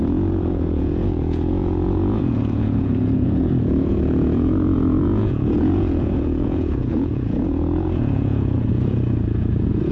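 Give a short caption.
GasGas dirt bike engine heard up close while being ridden, running continuously with its pitch wavering up and down as the throttle is worked.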